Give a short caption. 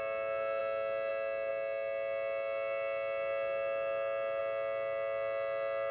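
Federal Signal Thunderbolt civil defense siren with a 5/6-port chopper sounding the steady Short Alert signal.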